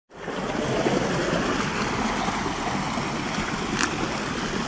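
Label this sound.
stream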